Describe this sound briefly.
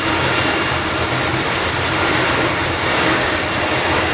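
Tour boat's engine running steadily under way, a constant low drone, with the rush of water churning in its wake.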